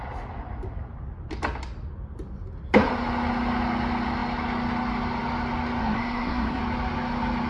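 Rockwell 24-inch geared head drill press winding down, with a couple of clicks from its controls. About three seconds in, a sharp click and the machine starts again and runs steadily with a steady hum.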